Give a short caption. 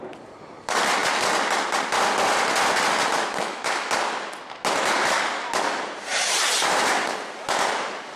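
Fireworks and firecrackers going off one after another: sharp bangs, each trailing off in an echo.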